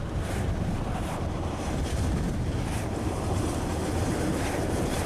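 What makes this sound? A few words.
freight train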